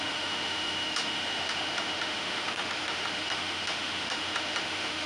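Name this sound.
ticking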